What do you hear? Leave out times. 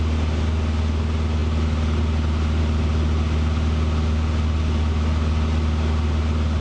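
Cessna 150's four-cylinder Continental O-200 engine and propeller running steadily at cruise power, heard inside the cabin as an even, unchanging drone.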